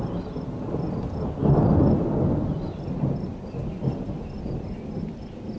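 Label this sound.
thunder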